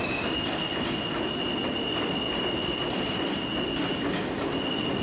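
New York City subway train running on the elevated tracks, its wheels giving a steady high squeal that stops near the end, over a rapid, regular clacking of wheels on the rails, about four clacks a second.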